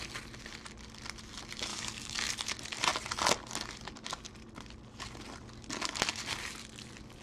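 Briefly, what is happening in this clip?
Foil Topps Chrome card-pack wrappers crinkling and crumpling in the hands, in irregular crackles, as packs are opened.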